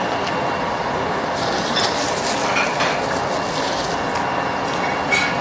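Steady rushing background noise in a restaurant dining room. About one and a half seconds in there is a rustle lasting a couple of seconds, and a few light clicks of tableware follow.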